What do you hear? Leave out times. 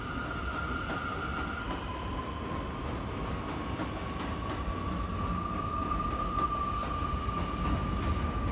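R179 subway train pulling out of an elevated station.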